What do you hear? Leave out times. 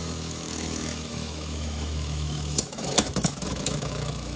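Two Beyblade X spinning tops, one of them a Rhino Horn 3-80 Spike, whirring in a plastic stadium with a steady hum.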